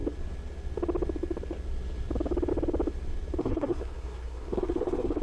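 Guinea pig purring in five short pulsing bursts, roughly one a second, over a low steady hum.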